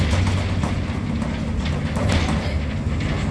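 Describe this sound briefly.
Traffic heard from a moving vehicle: a steady, loud low rumble of engines and tyre noise from trucks and buses driving close alongside.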